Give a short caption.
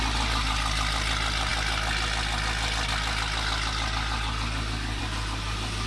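Dodge Challenger Hellcat's freshly built supercharged HEMI V8 idling steadily during its first run.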